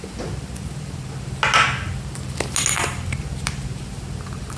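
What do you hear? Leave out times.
Small plastic lip balm pot being handled and opened.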